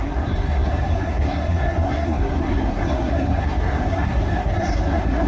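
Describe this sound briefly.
GB Railfreight Class 66 diesel locomotive 66783 passing, its two-stroke V12 engine running and growing louder as it draws near, with wheels rolling on the rails.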